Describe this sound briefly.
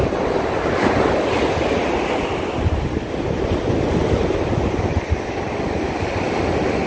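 Ocean surf breaking and washing up a sandy beach.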